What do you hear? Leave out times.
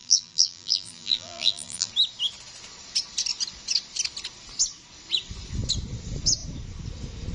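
Male sunbird singing a fast, continuous run of short, sharp, high chirps and trills.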